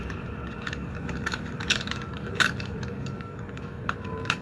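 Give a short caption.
Stiff plastic packing-strap strips being woven by hand: irregular sharp clicks and crinkles as the strips are bent, tucked and slid through the weave, over a faint steady hum.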